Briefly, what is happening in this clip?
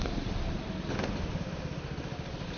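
Go-kart engines running.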